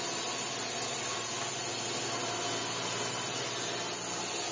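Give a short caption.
Logosol B751 Pro electric band sawmill running, its band blade sawing steadily lengthwise through a log at an even level.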